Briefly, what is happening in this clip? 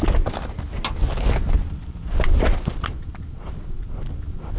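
Jeweler's saw cutting copper sheet on a wooden bench pin.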